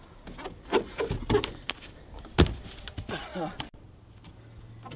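Several short dull thumps and knocks with faint voices between them, the loudest thump about two and a half seconds in. About four seconds in the sound cuts off suddenly to a quieter background with a steady low hum.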